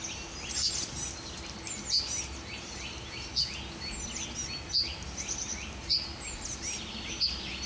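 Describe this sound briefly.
Small songbirds calling and singing.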